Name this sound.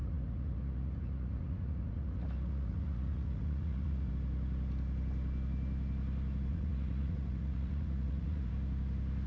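truck engine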